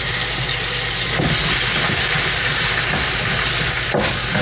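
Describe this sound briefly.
Food frying in a pan with a steady sizzle while a spoon stirs and knocks against the pan.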